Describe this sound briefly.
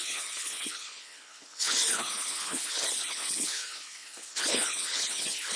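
Angle grinder with a sanding disc beveling the edge of an aluminum bar held in a vise.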